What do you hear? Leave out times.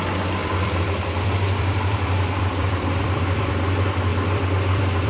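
Freshly rebuilt Porsche 911 3.2 Carrera air-cooled flat-six running steadily on an engine test stand, its engine speed holding even with no revving.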